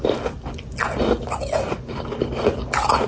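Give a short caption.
Chewing and crunching mouthfuls of powdery, slushy ice eaten by the spoonful: a dense, irregular run of small crunches, with a couple of brief lulls.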